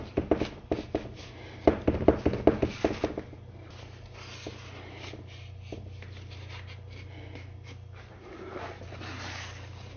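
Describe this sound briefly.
Paper towel rubbing and wiping along the sealant seam of a T5 transmission's aluminium top cover, cleaning off wet squeezed-out sealant.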